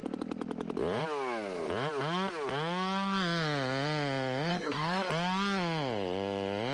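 Two-stroke gas chainsaw ticking over at a pulsing idle, then throttled up about half a second in and run in the cut, its pitch dipping under load and picking up again several times.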